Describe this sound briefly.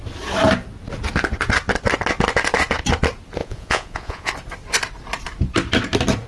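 Slime being stretched, folded and squeezed by hand, giving clusters of quick sticky crackling clicks, with quieter stretches in between.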